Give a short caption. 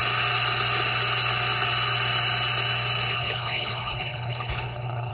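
DF64 single-dose flat-burr grinder with SSP multi-purpose burrs running steadily, grinding coffee beans at espresso fineness, with a constant motor hum under the grinding noise.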